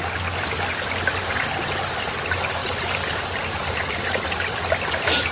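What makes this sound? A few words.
stream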